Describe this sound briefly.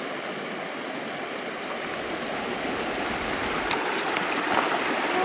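Steady rush of a creek's flowing water, slowly growing a little louder.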